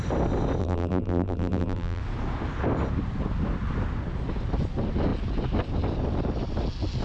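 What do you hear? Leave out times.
Riding an electric scooter at speed: steady wind rush on the microphone mixed with the rumble of the tyres on the path.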